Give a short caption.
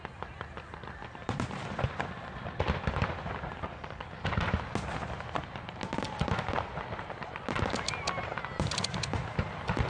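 Aerial firework shells bursting.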